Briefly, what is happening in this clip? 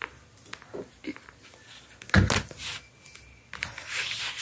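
Handling noise from the opened Daikin split aircon indoor unit while its sensor is being taken off.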